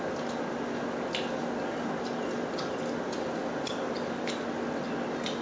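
Cooked lobster shell being cracked and picked apart by hand: a run of short, sharp, irregular clicks and snaps over a steady background hum.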